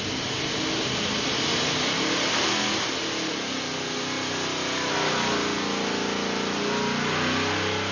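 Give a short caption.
A 632-cubic-inch big-block Chevy V8 with Holley EFI and a solid roller cam running loud on the engine dyno during a test pull.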